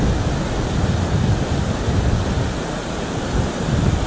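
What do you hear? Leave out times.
Steady rush of river water tumbling over a low weir.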